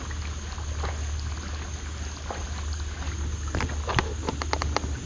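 Steady low hum of an electric trolling motor pushing a small bass boat, with a thin high steady whine above it. About four seconds in comes a quick run of sharp clicks and knocks as the rod and reel are handled against the boat.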